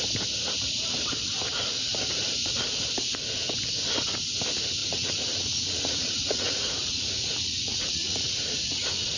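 Loud, steady high-pitched drone of insects in the forest trees, unbroken throughout, with irregular footsteps on concrete steps underneath.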